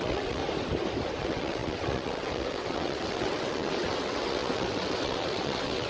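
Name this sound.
river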